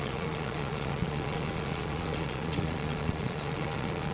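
Boat engine running steadily, heard from on board: a constant low rumble with a steady hum over the hiss of the passing water.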